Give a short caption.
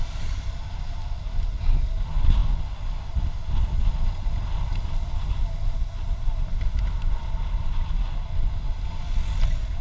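Motorcycle riding at speed: wind rumbling and buffeting on the microphone over the steady drone of the engine.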